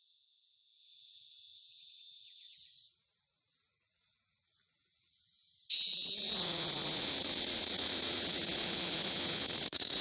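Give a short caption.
Cicada calling close by.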